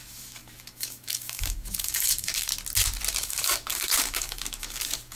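A trading card pack's foil wrapper being torn open and crinkled by hand, in a run of crackles that is loudest in the middle, with a couple of dull bumps.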